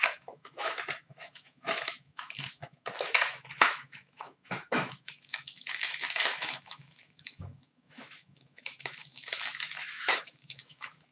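Foil wrappers of Upper Deck SP Game Used hockey card packs crinkling and tearing as they are opened by hand, a string of short, uneven crackles.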